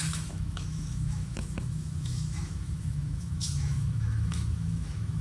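Kittens scuffling on a flattened piece of cardboard on a tiled floor: a few sharp taps and scratches, the loudest two close together about one and a half seconds in, over a steady low rumble.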